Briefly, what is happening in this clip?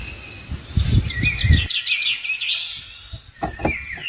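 Birds chirping and singing in short, rapid, repeated trills, over a faint low rumble and a few soft clicks.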